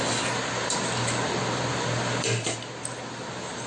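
Stainless steel dishes clanking once, sharply with a short ring, about halfway through, as a steel bowl is moved against the plate. A steady low hum and hiss runs underneath.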